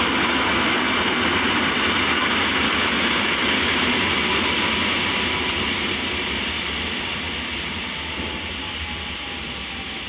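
Koleje Mazowieckie EN57AL electric multiple unit (two units coupled) running along the station tracks, its noise slowly easing as it moves away. High wheel squeal on the rails comes in about nine and a half seconds in, and then the sound cuts off suddenly.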